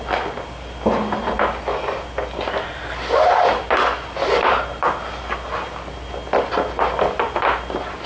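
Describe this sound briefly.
Braided rope being handled and pulled through a knot around a wooden crossbar, sliding and rubbing over a plastic sheet with light knocks.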